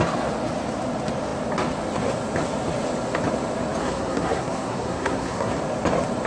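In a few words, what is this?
stirring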